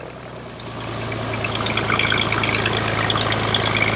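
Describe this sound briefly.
Stinson 108-2's six-cylinder Franklin piston engine idling on the ramp, its sound rising and falling unevenly. It settles into a steadier hum.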